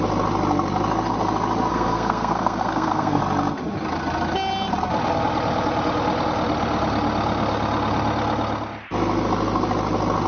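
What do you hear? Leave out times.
Heavy truck engine idling steadily, with three brief abrupt dropouts where the sound cuts off and starts again.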